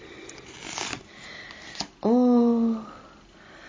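Pokémon trading cards being handled: a card is slid off the front of a hand-held stack with a papery rustle, loudest about a second in, followed by a light tap about two seconds in.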